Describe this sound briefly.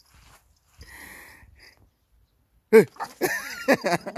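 A poodle huffs and sniffs briefly.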